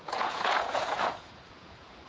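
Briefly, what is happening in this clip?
Footsteps and rustling through dry leaf litter and undergrowth: scattered snaps and crunches.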